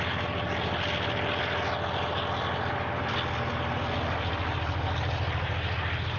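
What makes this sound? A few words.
diesel locomotive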